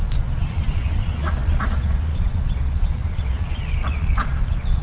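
Ducks quacking a few times in the background over a steady low rumble of wind on the microphone, with a few light clicks from roots and soil being handled.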